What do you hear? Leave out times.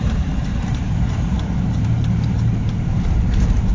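Car engine and road noise heard from inside the cabin while driving slowly, a steady low rumble.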